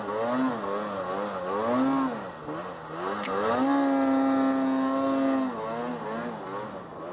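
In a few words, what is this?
snowmobile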